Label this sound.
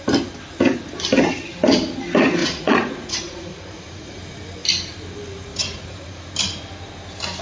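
metal clank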